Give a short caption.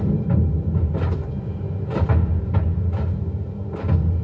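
Film soundtrack.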